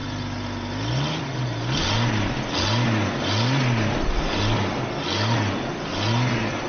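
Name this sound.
car engine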